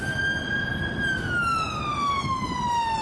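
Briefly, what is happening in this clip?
An emergency vehicle's siren wailing over road traffic noise.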